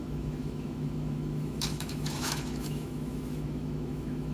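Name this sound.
opal stones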